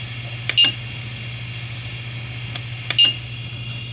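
Two short beeps, each with a click, from a 3D printer's control-panel beeper as a print is being started: one about a second in and one near the end. A steady low hum runs underneath.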